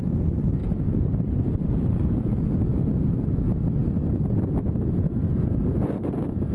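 Steady low wind rumble buffeting the microphone of a maxi-scooter riding at road speed, with the scooter's running noise mixed in beneath it.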